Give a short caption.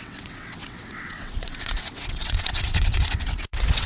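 Crinkling and rustling of a foil seasoning sachet as it is snipped open and squeezed out, with birds calling repeatedly in the background and some low rumbling swells.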